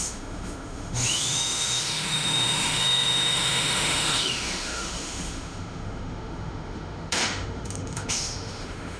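Hand dryer in a train-restroom wash unit spinning up with a rising whine, running steadily for about three seconds, then winding down. About three seconds later comes a sharp knock, then a softer one a second after.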